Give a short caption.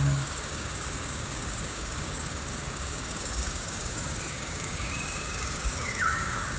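Outdoor ambience: a steady chirring of insects, with a few short higher calls and occasional low rumbles.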